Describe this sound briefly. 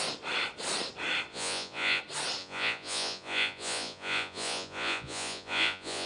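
Fast bhastrika pranayama (bellows breath).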